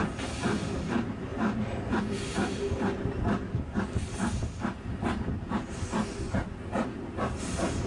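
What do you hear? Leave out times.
Steam locomotive pulling away with its train.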